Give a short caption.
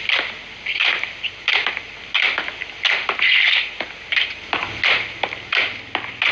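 Honour guard performing a rifle drill: a rapid, uneven run of sharp clacks as hands slap the rifles and boots stamp in unison.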